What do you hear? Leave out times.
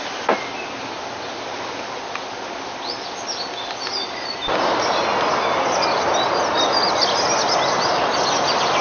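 Outdoor background hiss with small birds chirping.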